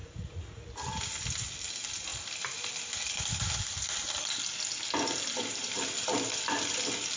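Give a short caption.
Chopped green chillies sizzling in hot oil with mustard seeds and cumin in a nonstick pan, the tempering step of an Indian dish.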